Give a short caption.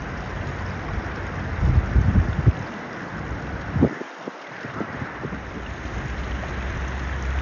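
A flock of Canada geese honking.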